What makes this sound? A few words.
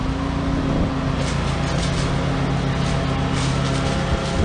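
lawn mower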